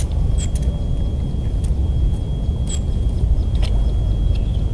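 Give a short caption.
Wind buffeting the microphone outdoors: a steady low rumble, with a faint thin high tone running through it and scattered light clicks.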